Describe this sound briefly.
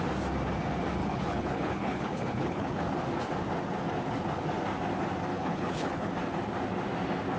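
Steam train on the move: New Hope and Ivyland 40, a 2-8-0 steam locomotive, and its coaches running, with a steady, even running noise.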